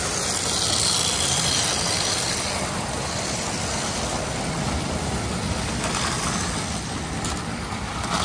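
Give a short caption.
Three-rail O-gauge model trains running on the layout.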